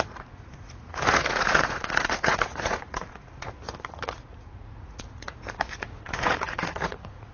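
Hands handling salvaged smartphones and a clear plastic bag: crinkling and rustling with small plastic clicks. It is loudest for a couple of seconds starting about half a second in, and again briefly near the end.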